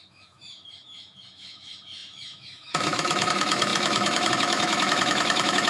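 Sewing machine starting about three seconds in and running steadily at speed, stitching a waistband onto a palazzo.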